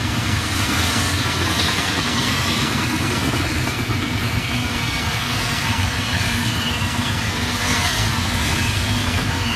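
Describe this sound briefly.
Double-stack container train's well cars rolling past at speed, a steady rumble of wheels on rail, with short high-pitched squeals from the wheels scattered through it.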